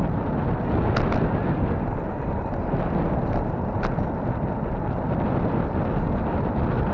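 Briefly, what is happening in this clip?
Steady wind rushing over the microphone of a camera on a moving bicycle, with a few faint clicks.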